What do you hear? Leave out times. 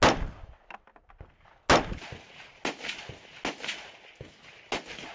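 Gunfire.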